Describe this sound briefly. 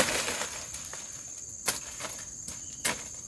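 Dry banana leaves and leaf litter rustling as they are handled and stepped on.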